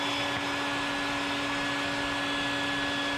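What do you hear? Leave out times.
Wet/dry shop vacuum running with a steady motor whine, its hose nozzle sucking dust and chipped concrete out of a crack in a concrete step.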